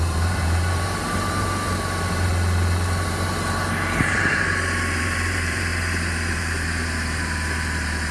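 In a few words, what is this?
motorcycle engine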